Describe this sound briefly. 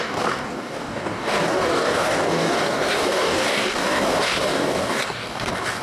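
Skateboard wheels rolling over concrete and pavement, broken again and again by sharp clacks of the board hitting the ground.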